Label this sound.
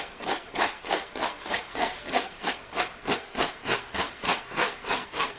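paintbrush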